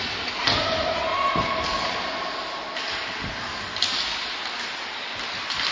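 Ice hockey play in an echoing indoor rink: sharp knocks of sticks, puck and boards, several times, over a steady wash of skates and hall noise.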